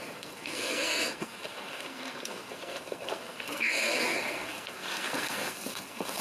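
Folding bicycle creaking under foot pressure on the crank and pedal: one loud creak about three and a half seconds in that fades over about a second, a fainter one near the start, and a few light clicks afterwards.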